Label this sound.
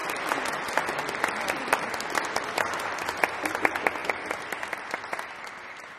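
applause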